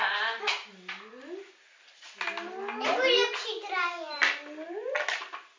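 A young child's voice babbling and calling out in wordless sounds that slide up and down in pitch, with a short pause about one and a half seconds in and a few light clicks.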